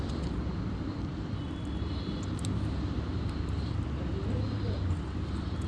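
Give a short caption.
A steady low rumble of background noise, with faint scratchy scrapes of a hand sweeping loose dry garden soil over small dead fish to bury them.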